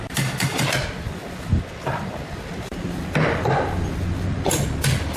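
Sharp knocks in quick pairs and threes, like hammer blows on wood or metal, over a low steady hum.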